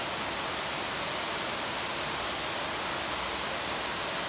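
A steady, even hiss of background noise, unchanging throughout.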